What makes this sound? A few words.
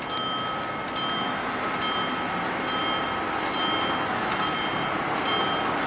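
level crossing bell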